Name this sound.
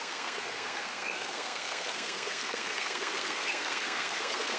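stream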